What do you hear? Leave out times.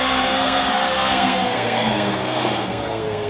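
Drag car engine revving up and down hard, with a dense rushing, hissing noise on top that fits tyres spinning in a burnout.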